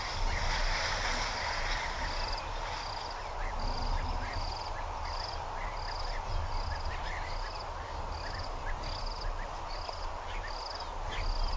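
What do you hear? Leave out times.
Bush insects calling.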